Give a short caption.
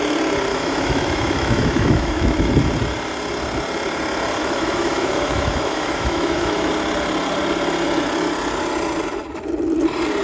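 Bench drill press running with a steady motor hum while its large boring bit cuts into a wooden board.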